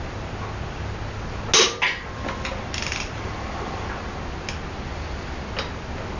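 Hand tools working the 12 mm twelve-point flywheel bolts of a Mercedes OM617 diesel engine: one sharp metallic crack about one and a half seconds in, by far the loudest sound, followed by scattered lighter clicks and clinks.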